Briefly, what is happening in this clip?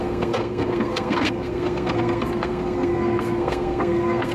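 Backhoe loader's diesel engine and hydraulics running under load, heard from inside the cab.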